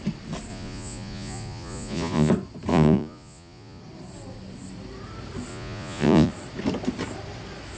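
A puppy nosing and pushing an upturned plastic bucket on a tiled floor, giving two short clusters of hollow knocks, about two seconds in and again about six seconds in. Behind them runs a steady high-pitched buzzing hiss that pulses about twice a second.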